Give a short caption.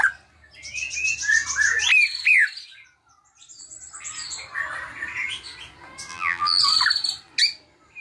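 Caged drongo singing a varied, constantly changing string of chirps, whistles and harsh squawks, the mimicked phrases of other birds that keepers call isian. There are a couple of short pauses.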